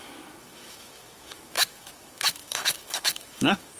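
Miniature ferrocerium fire steel built into a Victorinox pocket knife, scraped in five quick, sharp strokes in the second half, striking sparks.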